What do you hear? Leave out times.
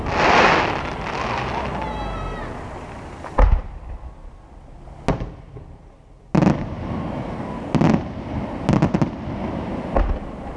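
Aerial fireworks display.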